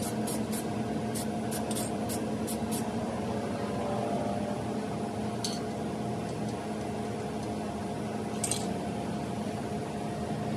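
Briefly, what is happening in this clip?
Aerosol can of matte clear coat sprayed in short puffs.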